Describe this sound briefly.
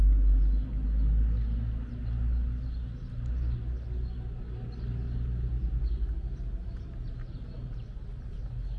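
Outdoor ambience.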